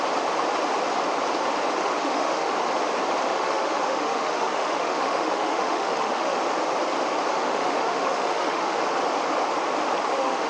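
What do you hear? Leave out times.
River water pouring over a weir and churning into white water, a loud, steady rush that does not change.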